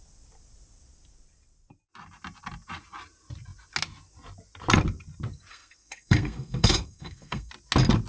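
Steel F-clamps with wooden handles being unscrewed and lifted off a glued wooden oar blade on a wooden bench: a run of metallic clanks, rattles and scrapes, with the loudest knocks in the second half. It starts abruptly about one and a half seconds in, after a steady faint high hiss.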